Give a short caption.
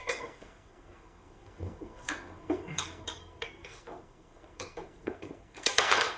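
Irregular clinks and knocks of metal parts and hard plastic as an office chair's back is fitted to its seat by hand.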